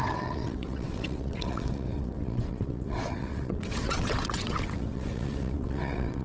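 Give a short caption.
Steady wind and water noise on a kayak action camera, with the angler's heavy breathing and short gasps, and a few sharp knocks of gear against the plastic kayak.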